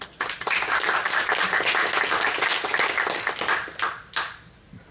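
Small audience applauding: many hands clapping together, starting about half a second in and dying away after about four seconds with a few last claps.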